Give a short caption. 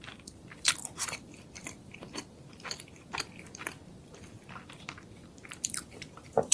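Close-miked mouth biting and chewing crusty pastry, with many sharp, irregular crunches and crackles throughout, recorded for eating ASMR.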